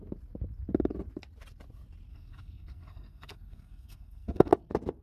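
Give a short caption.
Freshly laid ceramic floor tiles being tapped down into wet mortar, in quick runs of knocks with pauses between them. Fainter scraping follows.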